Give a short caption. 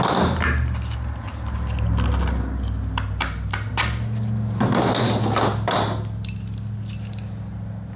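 Toy truck wheels and metal axle rods being handled and set down on a table: scattered clicks, clinks and knocks of metal and rubber on a hard surface, over a faint low hum.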